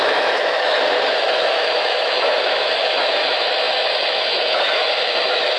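O-gauge model trains running on three-rail track: a steady whirring rattle of metal wheels and motors with no beat to it.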